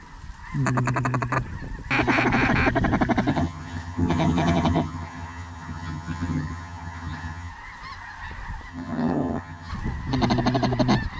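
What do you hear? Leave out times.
Waterfowl calling.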